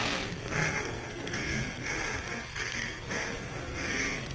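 Loud wind buffeting on the microphone and the rattle of a dog-drawn dryland rig rolling fast over grass, with a swish repeating about twice a second.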